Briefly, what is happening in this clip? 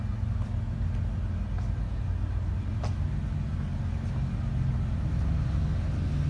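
Low rumble of a motor vehicle's engine running close by, slowly growing louder.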